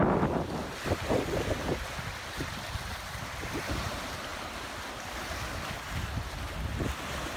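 Wind buffeting the microphone over choppy waves of the Dniester Estuary washing along the shore. A strong gust at the start eases off by about two seconds in, leaving a steadier rush of wind and water.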